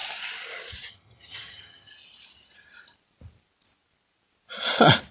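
A man's breathy exhale at the start that fades over about a second, then near silence, then a short muttered "huh" near the end.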